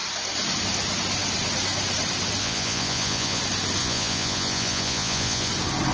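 Soybeans pouring in a steady stream from a grain cart's unloading auger into a hopper-bottom semi trailer, a continuous even rushing hiss.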